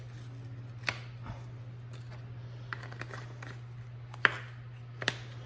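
Gloved hands handling a spice bottle of beef rub: a few sharp clicks and taps, the loudest about four and a half seconds in, over a low steady hum.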